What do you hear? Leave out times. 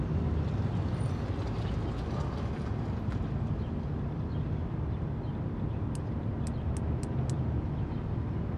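Male Platypedia putnami cicada clicking its wings, the species' mate call.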